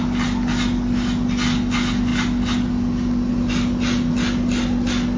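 Rhythmic rasping or scraping strokes, about three a second, stopping for about a second midway and then going on, over a steady low hum.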